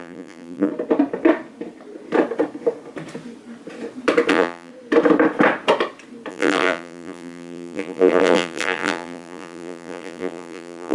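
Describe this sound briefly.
Makeup products and their plastic cases clattering and clicking as they are rummaged through, picked up and set down, in short irregular bursts.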